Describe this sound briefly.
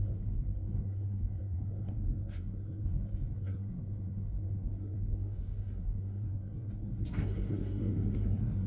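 Rhaetian Railway narrow-gauge electric train running, heard from on board.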